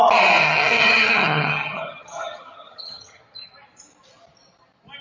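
A basketball scoreboard horn sounds for about a second, loud in the gym, over voices. After it, a basketball bounces a few times.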